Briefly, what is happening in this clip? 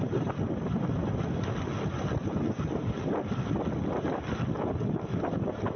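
Wind buffeting the microphone: a loud, uneven rumble with no steady tone.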